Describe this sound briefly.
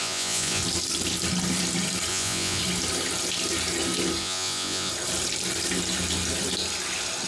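Tap water running steadily into a bathroom sink while a face is rinsed under it, with irregular splashes as handfuls of water are brought to the face to wash off foaming cleanser.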